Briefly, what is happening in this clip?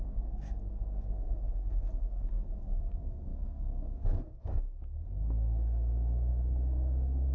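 Mercedes SLK R170's engine with an aftermarket exhaust, heard from inside the cabin, pulling away under light throttle through the automatic gearbox, its low note stepping down in pitch at the shifts.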